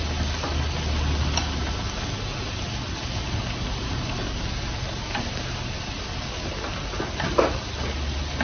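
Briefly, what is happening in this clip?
Beef-wrapped enoki mushroom rolls sizzling steadily on a tabletop grill plate, with scattered light clicks and taps of chopsticks against the grill and food.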